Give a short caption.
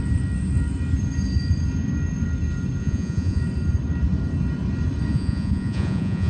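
Freight cars of a long mixed train rolling past on the rails.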